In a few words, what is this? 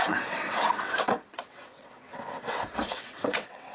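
cardboard box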